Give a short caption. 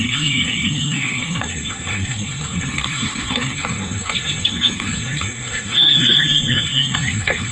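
Marsh wildlife over a low rumble.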